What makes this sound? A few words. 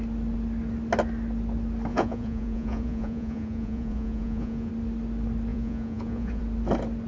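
brake drum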